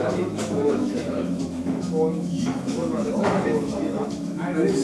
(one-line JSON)
{"title": "essen - zur kleinen krone", "date": "2009-10-20 18:15:00", "description": "zur kleinen krone", "latitude": "51.46", "longitude": "7.01", "altitude": "70", "timezone": "Europe/Berlin"}